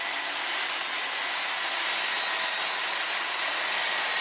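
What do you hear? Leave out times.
Cordless drill spinning a landsailer's mast in a sanding jig while the coating is sanded off: a steady, loud motor whine over the hiss of sanding.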